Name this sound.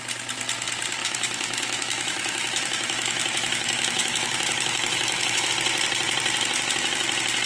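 sewing machine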